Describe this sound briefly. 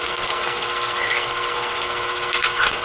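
Light handling sounds of a plastic measuring scoop and a bag of chia seeds: a few faint clicks and rustles.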